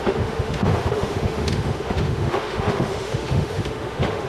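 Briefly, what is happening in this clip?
Wind buffeting the microphone on the deck of a sailing yacht in a choppy sea, with water rushing past the hull. Frequent irregular knocks and taps sound over it, with a faint steady hum underneath.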